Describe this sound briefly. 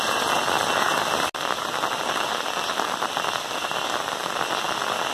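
Steady heavy monsoon rain falling, an even dense hiss.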